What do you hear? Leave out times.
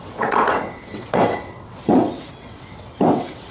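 Handling sounds from a bare aluminum bandsaw wheel on a plywood bench: a few light clicks, some rubbing.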